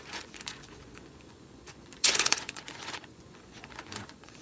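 Plastic bag crinkling as it is handled, with a louder rustle lasting about a second near the middle.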